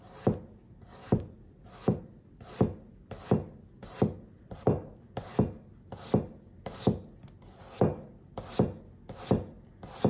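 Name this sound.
cleaver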